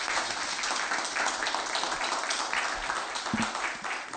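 Applause: many people clapping together, a dense patter of hand claps that begins to die away near the end.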